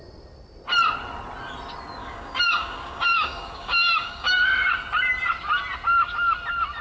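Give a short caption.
Crickets chirping in a steady, even pulse.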